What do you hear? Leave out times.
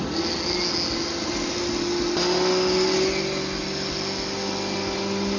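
Countertop blender switched on and puréeing boiled tomatoes, onion and garlic with water for a green sauce.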